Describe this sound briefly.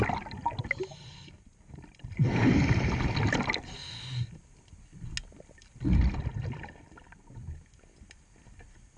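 Scuba diver breathing underwater through a regulator.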